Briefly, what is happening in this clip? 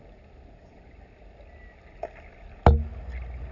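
Muffled underwater rumble heard through a camera's waterproof housing, with a few faint clicks.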